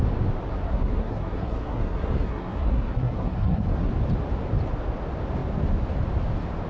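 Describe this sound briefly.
Wind buffeting the microphone over the steady wash of sea waves on a rocky shore.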